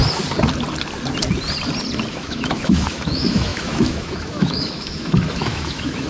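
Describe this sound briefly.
Small waves lapping and slapping against the hull of a boat sitting on the water, in irregular knocks over a steady low wash.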